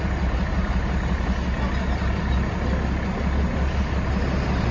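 Heavy trucks' diesel engines idling, a steady low drone.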